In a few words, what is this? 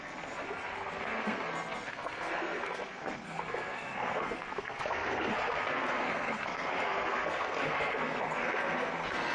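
water splashing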